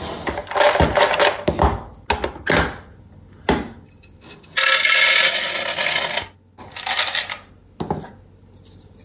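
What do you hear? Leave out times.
Cashews rattling and clattering against a glass storage container in several bursts, as they are poured or shaken.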